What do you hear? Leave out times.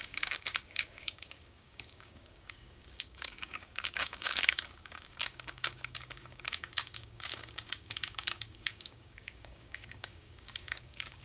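Thin plastic toy wrapper crinkling in the hands as it is squeezed and pulled open, in a run of irregular crackles.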